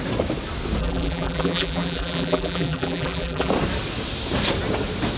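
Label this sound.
steam locomotive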